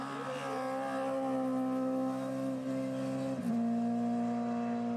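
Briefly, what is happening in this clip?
Four-stroke engine of a racing sidecar outfit running hard at high revs up the hill-climb course.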